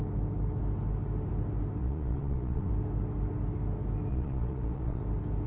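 Excursion boat's engine running steadily under way: a low, even throb with a steady hum.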